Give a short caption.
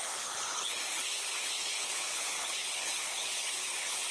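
Hukan HK-ID750 750 W corded impact drill's brushed motor running with no load.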